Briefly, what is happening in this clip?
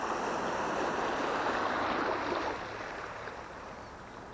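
Shallow saltwater swishing and sloshing around the legs of someone wading the flats, in a long stretch.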